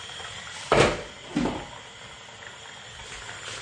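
A pot of meat simmering in its stock, a steady bubbling hiss. A sharp knock comes about a second in, and a softer one follows about half a second later.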